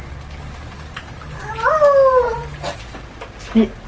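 An 8-month-old baby cries out once, a single wail about two seconds in that rises and then falls in pitch over about a second. The baby has just woken up shouting, which her mother takes for a bad dream.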